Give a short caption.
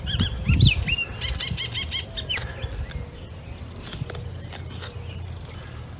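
A bird calling.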